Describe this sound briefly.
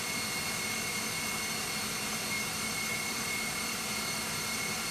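KitchenAid Professional 600 stand mixer whipping eggs with its wire whisk at speed 8, its motor running with a steady high whine.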